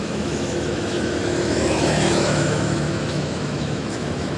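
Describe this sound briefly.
Street traffic on a multi-lane city road: a steady wash of passing cars.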